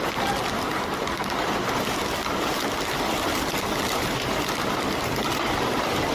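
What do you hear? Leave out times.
Rain falling on an umbrella: a steady hiss dotted with many small drop ticks, over the rumble of city street traffic.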